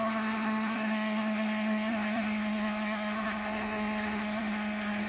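Hose-driven Clean N Roll paint roller cover cleaner running: the roller cover spins inside the canister with a steady whine, and rinse water sprays out into the bucket. This is the rinse stage, run until the water runs clear.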